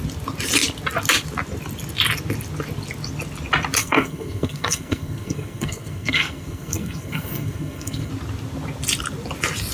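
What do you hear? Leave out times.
Close-up chewing and wet mouth smacks of a man eating braised pork hock and rice by hand.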